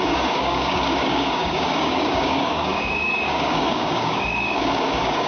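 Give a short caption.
Countertop blender running steadily at speed, blending watermelon chunks and ice into a smoothie. A higher whine comes and goes a few times over the steady motor noise.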